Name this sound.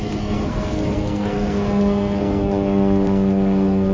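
engine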